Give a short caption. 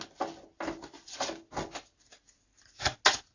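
A deck of oracle cards being hand-shuffled.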